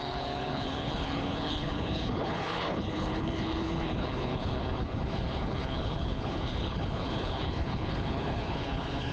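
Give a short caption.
Racing moped's small engine revving hard at speed, heard from on board. Its pitch climbs through each gear and drops several times at shifts and into corners, with wind rushing over the microphone.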